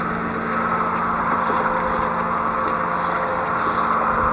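Boat's outboard motor idling, a steady low hum.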